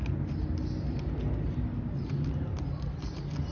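Light clicks and rustling from hands working on a plastic mini kite and its sticks, over a steady background noise.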